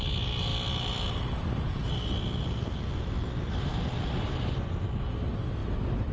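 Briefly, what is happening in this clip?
A car driving at speed on an expressway: a steady road and wind rumble heard from the moving car.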